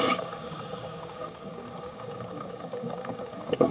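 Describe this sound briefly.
Scuba diver breathing through a regulator underwater.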